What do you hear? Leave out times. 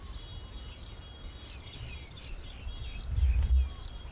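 A perched flock of small birds chirping and twittering, many short calls overlapping.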